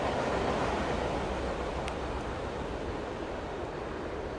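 Norfolk Southern freight train moving off into the distance, its steady running noise slowly fading. A faint click about two seconds in.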